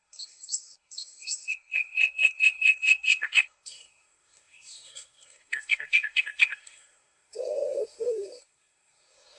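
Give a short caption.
Birds chirping and calling, a string of short chirps and quick trills at several pitches one after another.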